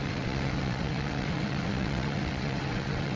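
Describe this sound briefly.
Steady low machine hum with a faint hiss.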